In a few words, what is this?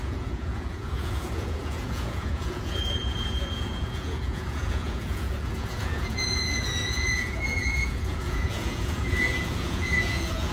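freight train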